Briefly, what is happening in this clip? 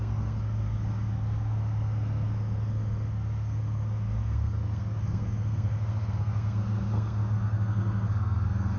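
Heavy diesel machinery running loudly and steadily: a John Deere 544K wheel loader working its bucket in a mulch pile and driving to the feed, over the constant deep drone of a Morbark tub grinder's engine.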